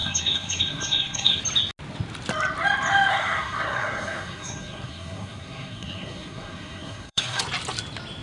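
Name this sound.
rooster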